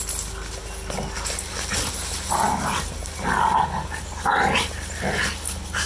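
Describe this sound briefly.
A Shikoku and a Karelian Bear Dog play-fighting.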